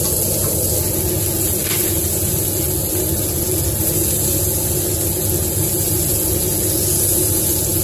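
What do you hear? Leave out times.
Köfte meatballs and sucuk sausages sizzling on a charcoal grill: a steady hiss over a low kitchen hum.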